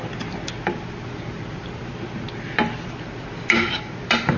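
Wooden spatula stirring a chicken stew simmering in a skillet, over a soft steady bubbling. The spatula knocks against the pan a few times, loudest twice near the end.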